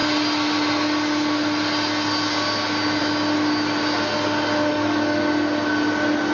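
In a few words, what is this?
jet engine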